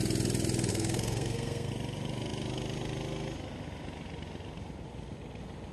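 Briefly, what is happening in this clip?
Coleman BT200X mini bike's 6.5 hp single-cylinder engine running under throttle as the bike rides around, with its throttle stop screw cut off.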